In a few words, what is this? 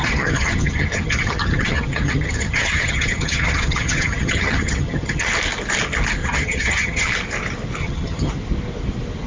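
plastic packaging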